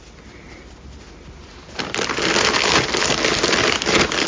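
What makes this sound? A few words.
plastic bag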